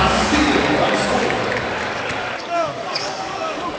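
Arena sound at a basketball game: crowd noise that fades over the first two seconds, with a basketball being dribbled on the hardwood court. A few short squeaks come in the second half.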